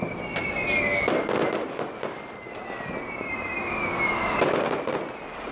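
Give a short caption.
Aerial fireworks bursting.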